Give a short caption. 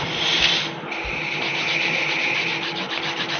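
Coloured pencil scribbling and shading on paper close by, with fast back-and-forth strokes, a few short breaks and an occasional knock.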